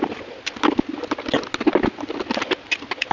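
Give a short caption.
Irregular small clicks and taps of a precision screwdriver on the screws of a smartphone's plastic midframe, and of the tool and phone being handled on a desk.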